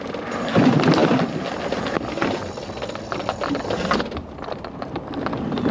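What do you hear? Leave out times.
Electric mobility scooter rolling over a wooden footbridge.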